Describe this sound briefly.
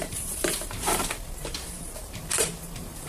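Irregular plastic clicks and knocks as the grille and motor housing of an Arno Turbo Silêncio Maxx fan are handled and fitted back together, about eight in all.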